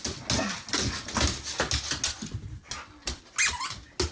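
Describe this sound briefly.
Dogs playing.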